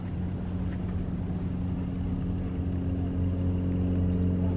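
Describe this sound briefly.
A motor vehicle's engine hum, steady in pitch and growing gradually louder.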